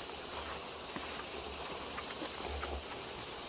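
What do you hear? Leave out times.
Night insects chirring in one continuous, steady high-pitched tone.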